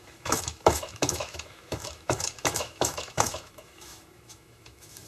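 A sheet of thin paper crackling and tapping as it is handled and laid down: about a dozen sharp, irregular clicks, stopping about three and a half seconds in.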